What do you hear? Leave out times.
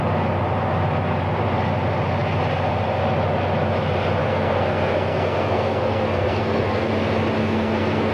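Freight train of coal hoppers rolling past.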